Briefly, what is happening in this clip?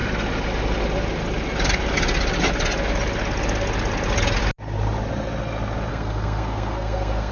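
Diesel engines of a JCB 3DX backhoe loader and a Massey Ferguson tractor running with a steady low hum as the backhoe loads soil.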